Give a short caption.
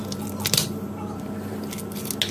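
A fork stirring thick hung curd with chopped vegetables and mayonnaise in a plastic container.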